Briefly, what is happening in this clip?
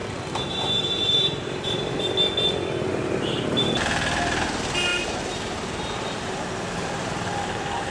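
Busy town street traffic: motorcycle and auto-rickshaw engines running, with short horn toots sounding again and again, over a hubbub of voices.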